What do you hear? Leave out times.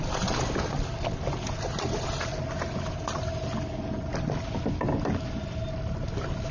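Water splashing and sloshing beside a small fishing boat's hull as a hooked tuna thrashes at the surface while it is hauled in on the line. Sharp splashes and knocks come now and then.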